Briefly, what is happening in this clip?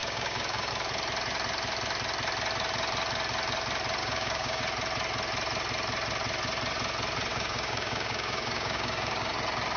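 Mitsubishi Fuso 4P10 four-cylinder turbodiesel running at idle, heard from the open engine bay.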